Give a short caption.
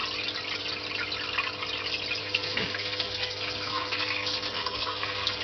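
Aquarium pump humming steadily, with water trickling and dripping continuously in the tank.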